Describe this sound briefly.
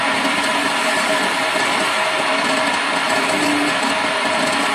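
Homemade wood lathe running steadily, its electric motor humming while a hand-held turning chisel cuts the spinning wooden spindle.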